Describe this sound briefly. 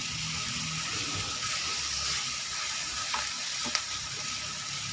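Chopped tomatoes, onion and garlic sizzling as they sauté in a metal pan, with a steady hiss and occasional clicks and scrapes of a plastic spoon stirring against the pan.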